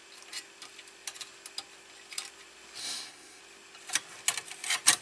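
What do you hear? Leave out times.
Scattered small clicks and taps of hands handling an LCD monitor's metal chassis plates and wire connectors during reassembly.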